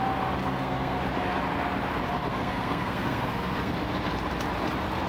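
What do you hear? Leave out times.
Truck crane's diesel engine running steadily, with a hydraulic whine that shifts slightly in pitch as the boom and felling grapple move.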